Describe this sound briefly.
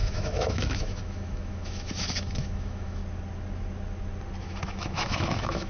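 A kitchen knife cuts down through a stack of cucumber slices on a paper plate, in three short bouts of crisp cutting.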